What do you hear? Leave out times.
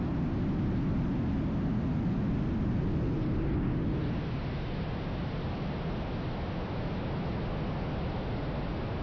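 Rushing airflow on the 360 camera's microphones during wingsuit freefall: loud, steady wind noise. It builds a little.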